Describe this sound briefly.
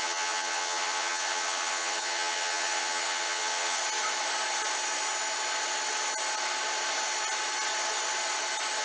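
Metal lathe running steadily with a constant whine.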